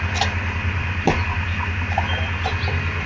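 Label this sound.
footsteps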